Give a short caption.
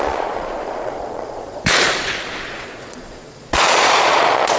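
A 500-gram consumer fireworks cake (Great Grizzly Bravo) firing.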